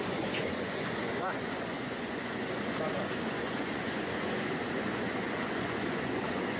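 Water of a shallow stream spilling over a rock ledge in a small waterfall, a steady rush. A few short, high calls break through it now and then.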